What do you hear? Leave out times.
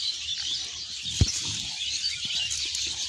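A herd of pigs grunting as they root and forage, over a steady background of high chirping.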